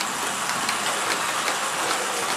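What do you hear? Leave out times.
TT-scale (1:120) model train of tank wagons rolling along the layout's track: a steady rolling rush of small metal wheels on rail, with faint light clicks running through it.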